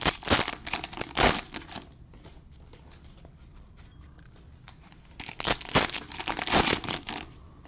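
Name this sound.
card pack wrapper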